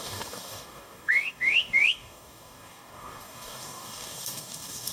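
Three short rising whistles in quick succession about a second in, each sweeping up in pitch, followed near the end by two faint sharp clicks.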